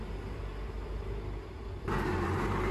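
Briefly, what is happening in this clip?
A vehicle engine running steadily, with a low rumble under a broad noise.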